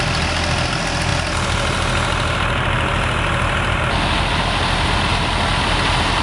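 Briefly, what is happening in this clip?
Fiat 480 tractor's three-cylinder diesel engine running steadily under load while powering a wheat thresher.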